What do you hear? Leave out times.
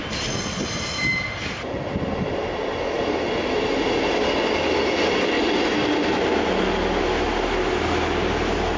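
Trains moving through a railway station.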